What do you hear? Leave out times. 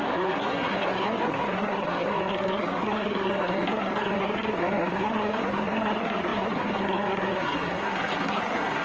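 Motor whaleboat's engine running steadily while under way.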